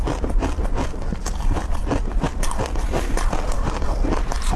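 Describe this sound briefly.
Close-miked crunching of crumbly purple frozen ice as it is bitten and chewed: a dense, continuous run of crisp cracks and crackles.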